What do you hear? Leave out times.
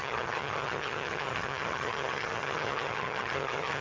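Freight train cars rolling past: a steady rumble with the clickety-clack of steel wheels over rail joints.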